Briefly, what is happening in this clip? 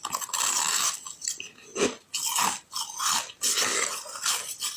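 Biting and chewing compacted ice that was frozen into bun shapes without added water: a dense run of short, crisp crunches.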